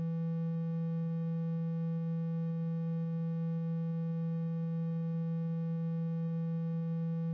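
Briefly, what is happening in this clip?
Phone speaker-cleaning tone: a single loud, steady low tone that is played without a break to shake dust out of a phone's speaker grille.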